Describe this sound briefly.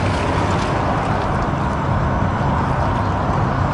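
A steady low engine drone, growing slowly louder.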